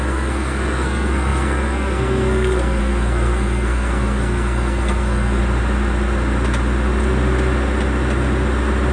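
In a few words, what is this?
engine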